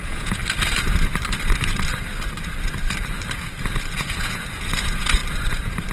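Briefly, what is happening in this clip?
Downhill mountain bike descending fast on a dirt trail: wind buffeting the camera microphone and tyres rumbling over the dirt, with scattered sharp clacks and rattles from the bike over bumps.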